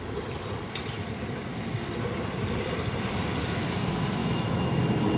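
Electric streetcar running along snow-covered rails, its rumble growing steadily louder as it approaches and passes close by.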